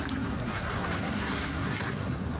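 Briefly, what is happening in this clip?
Harbour waterside ambience.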